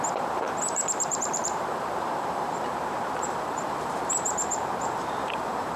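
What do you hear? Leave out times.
Wild birds calling.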